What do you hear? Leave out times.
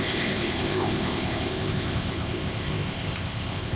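A motor vehicle's engine hum, swelling to a peak and slowly fading as it passes.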